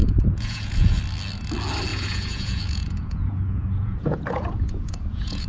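Electric trolling motor on a kayak running with a steady whir and low hum, which falls away a little over halfway through.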